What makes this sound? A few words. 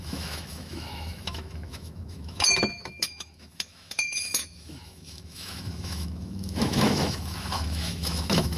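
wrench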